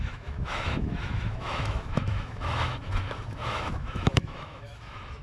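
Sounds of play on an artificial-turf pitch heard from a player's body camera: rhythmic noise of running footsteps and breathing over wind rumble on the microphone. A sharp knock of the ball being kicked comes about three-quarters of the way in.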